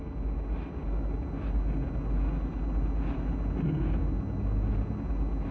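Steady low rumble and hiss from an old recording, with faint room noise, during a pause between recited verses.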